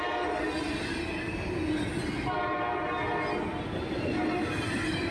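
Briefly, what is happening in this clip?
Freight train of double-stack well cars rolling past: a steady rumble and wheel noise on the rails.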